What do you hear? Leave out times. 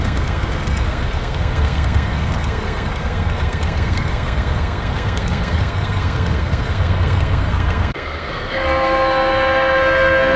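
Sound-equipped HO-scale model diesel locomotives running: a steady low engine rumble over the noise of wheels on track, played through Soundtraxx Tsunami2 decoders and Scale Sound Systems speakers.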